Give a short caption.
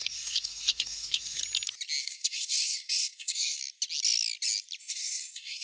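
A swiftlet-house lure track, blended from roosting sounds: many edible-nest swiftlets chirping and twittering in overlapping high calls, with rapid clicking and wing flapping.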